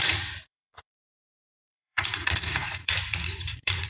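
Small metal fasteners, the nuts and washers going onto the four cylinder-head studs of a Honda single-cylinder motorcycle engine, clicking and rattling as they are placed and threaded by hand. A short burst of clicks comes at the start, then after a pause a run of light, irregular clicks.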